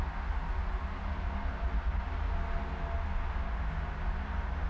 Tempelhofer Park, Berlin, Deutschland - Autobahn in dustbin
Tempelhof former airport area, info point under contruction, near motorway A100, traffic noise heard in a dustbin
(SD702, DPA4060)
Germany, 25 October 2014